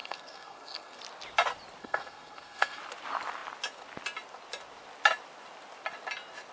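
Light, irregular clicks and taps of utensils: a spoon against a bowl, then wooden chopsticks knocking a metal frying pan as potato slices are turned one by one.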